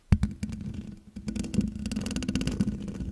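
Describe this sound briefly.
Long fingernails scratching and rubbing across a microphone's metal mesh grille, close up.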